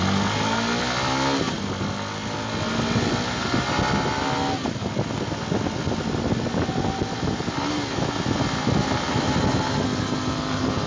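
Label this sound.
motorcycle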